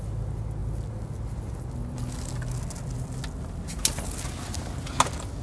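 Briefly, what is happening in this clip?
Steady low hum inside an SUV's cabin.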